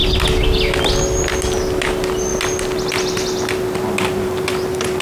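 Trekking pole tips clicking on asphalt, about three sharp taps a second in an uneven rhythm, as two hikers walk, with a few short bird chirps.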